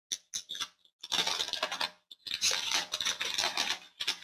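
Foil trading card pack being torn open and crinkled in the hands: a few light ticks, then two spells of crackling wrapper.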